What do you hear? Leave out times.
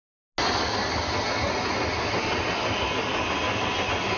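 Steam rack locomotive running, heard from inside its cab.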